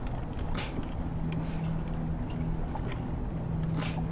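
Bass boat's electric trolling motor humming steadily over a low rumble of wind and water; the hum comes in about a second in and drops out briefly near the end. A couple of faint clicks sound over it.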